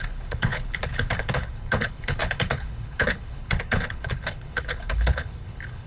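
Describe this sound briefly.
Typing on a computer keyboard.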